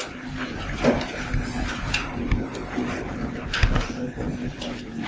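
Scattered light taps and clicks of a pen stylus on a writing tablet during handwriting, over a low steady background noise. The sharpest tap comes a little before four seconds in.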